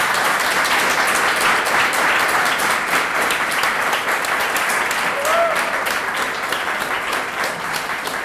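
A roomful of people applauding, many hands clapping steadily and densely.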